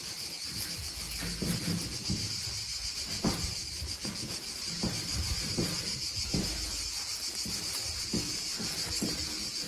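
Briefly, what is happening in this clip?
Insects chirring steadily in a continuous high-pitched drone, with a few faint knocks under it.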